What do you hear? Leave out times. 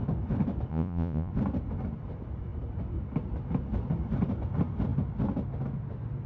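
TransPennine Express Class 68 diesel locomotive and its Mark 5A coaches passing.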